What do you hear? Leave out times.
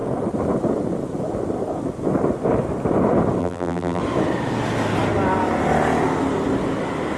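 Wind buffeting the microphone of a camera on a moving bicycle, with street traffic.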